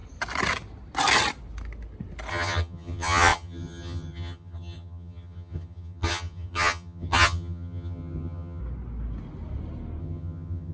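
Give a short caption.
Steel bricklaying trowel scraping and clinking on concrete blocks and wet mortar: a run of short, sharp scrapes and taps as excess mortar is cut off the joints.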